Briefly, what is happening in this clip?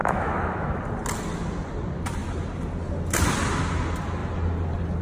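Honor guards' rifle drill: a series of sharp strikes.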